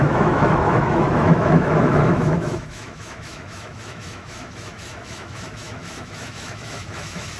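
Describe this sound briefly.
High-pressure water jets of a HydroSpray Rainmaker touch-free car wash hitting the car body, heard from inside the cabin with a fast regular flutter.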